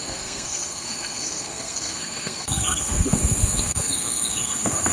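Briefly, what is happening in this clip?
Steady high-pitched insect drone with a pulsing chirp over quiet outdoor pond ambience.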